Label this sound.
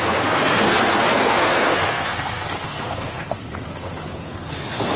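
ocean waves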